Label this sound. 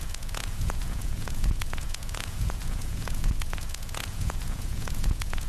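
electronic hum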